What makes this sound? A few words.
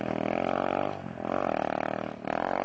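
motorcycle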